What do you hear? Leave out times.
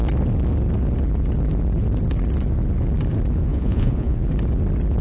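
Car driving along a paved road, heard from inside the cabin: a loud, steady low rumble of engine and road noise.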